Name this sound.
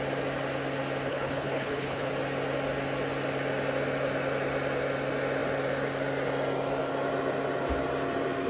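inverter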